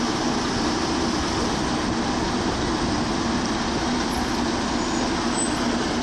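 The diesel engine of a 9-tonne tracked mini excavator running steadily.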